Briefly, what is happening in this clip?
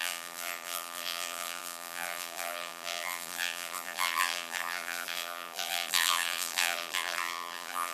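Irregular metal clinks and knocks of hoist chains and hooks being handled against a locomotive truck's steel frame.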